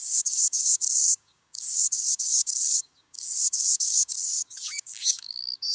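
Insects chirping: rapid, high-pitched pulsed chirps in bouts of about a second, separated by short gaps. A few short whistled notes around four and a half to five and a half seconds in.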